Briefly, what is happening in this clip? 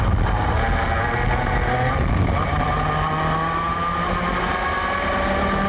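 Rotax Minimax kart's 125 cc two-stroke engine racing flat out, heard onboard, its pitch falling and rising as it brakes and accelerates through the corners.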